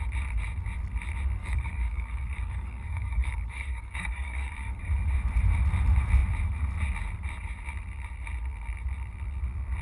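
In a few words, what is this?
wind noise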